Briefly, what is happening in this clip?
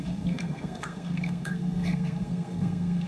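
A domestic cat crunching dry kibble from a bowl.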